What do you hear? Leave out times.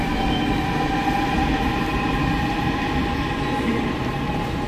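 Daewoo-built Seoul Line 8 train with Alstom GTO VVVF inverter drive pulling away: the inverter and traction motors whine in several tones that climb in pitch, jumping up a step a few times as the train gathers speed, over a steady low rumble of the running train.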